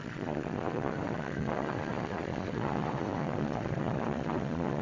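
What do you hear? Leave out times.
Suzuki Gixxer SF 155's single-cylinder engine pulling hard as the motorcycle accelerates from low speed, mixed with wind rushing over the microphone. The sound grows louder as speed builds.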